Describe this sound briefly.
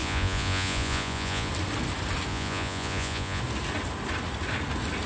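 Charcoal fire crackling and chicken wings sizzling over the coals on a grill rotisserie, a steady crackle with a low rumble underneath.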